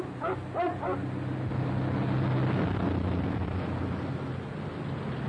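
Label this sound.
dog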